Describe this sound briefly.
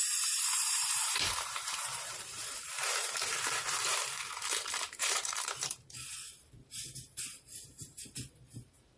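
A few faint snips.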